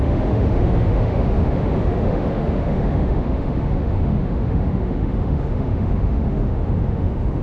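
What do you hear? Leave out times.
Steady street noise of traffic on a busy multi-lane road, with wind on the microphone.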